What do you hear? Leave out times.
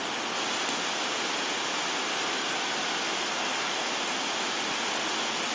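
Steady, even rush of a small river's flowing water, faint and unchanging.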